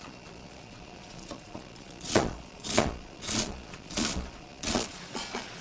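Chef's knife chopping a white onion on a plastic cutting board. About two seconds in, short sharp knife strikes begin, about eight of them, roughly two a second.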